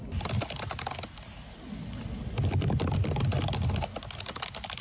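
Fast typing on a computer keyboard: a short run of keystrokes, a brief pause, then a longer run of rapid keystrokes.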